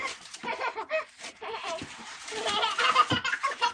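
Toddlers laughing and squealing in short giggling bursts, with short knocks and rustles from the foam and cardboard packing they are handling.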